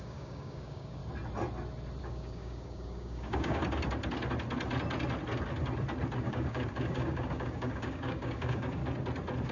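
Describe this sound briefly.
Excavator-mounted Xcentric jaw crusher bucket crushing stone rubble with a fast, dense clatter, over the steady run of the excavator's diesel engine.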